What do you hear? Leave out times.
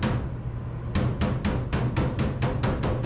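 Hammer tapping on sheet-metal furnace ductwork: a couple of strikes.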